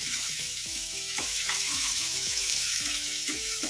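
Chopped cabbage frying in oil in a kadai, sizzling steadily while a steel spoon stirs and scrapes through it.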